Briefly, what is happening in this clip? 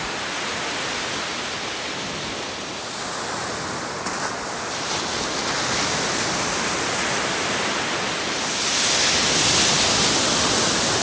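Ocean surf breaking on a sandy shore.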